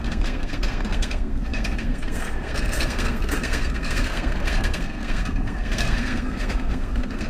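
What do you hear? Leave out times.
Warehouse store ambience: a steady low hum with irregular clattering and clicks throughout, and faint background voices.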